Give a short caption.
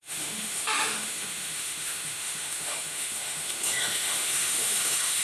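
Sliced onions sizzling in hot oil in a steel kadai as they fry toward golden brown, with a steel spatula scraping and clinking against the pan now and then as they are stirred.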